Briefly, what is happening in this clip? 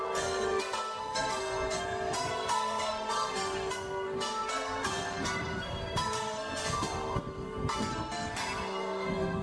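A five-bell church ring in G (G3 to D4), electrically swung in the Veronese style, all the bells ringing together with rapid, overlapping strikes. Wind rumbles on the microphone underneath.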